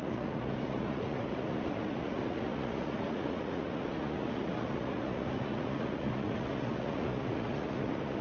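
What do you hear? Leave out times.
New York City subway car running between stations, heard from inside the car: loud, steady rumble and rattle of wheels on rail, with a low steady hum underneath.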